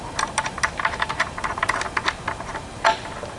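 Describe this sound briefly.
Washers and nuts being fitted by hand onto the screws of a propeller hub: a run of small, irregular metal clicks and clinks.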